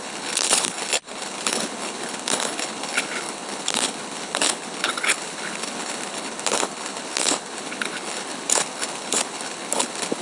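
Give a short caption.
Wire-feed (MIG) welder tack-welding a square hollow-section steel frame.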